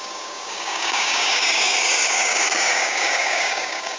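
A pencil drawn along the edge of a plastic set square across paper: a steady scratchy hiss that swells and fades over about three seconds.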